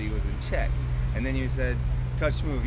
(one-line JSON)
{"title": "Washington Square, New York - Chess players in Washington Square, New York", "date": "2010-09-09 11:12:00", "description": "Chess players in Washington Square, New York. Joueurs d'échec à Washington Square.", "latitude": "40.73", "longitude": "-74.00", "altitude": "6", "timezone": "America/New_York"}